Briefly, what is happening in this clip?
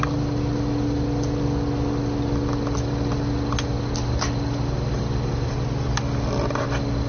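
Diesel locomotive engine running, a steady low drone whose tones drift slowly in pitch.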